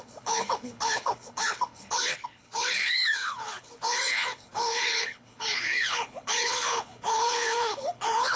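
Newborn baby crying hard: short, quick cries in the first few seconds, then longer high-pitched wails about once a second.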